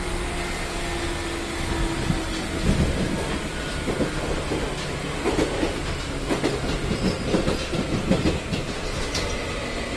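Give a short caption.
Seibu 2000 series electric train running, with its field-chopper-controlled traction motors giving steady whining tones over the rumble of the wheels.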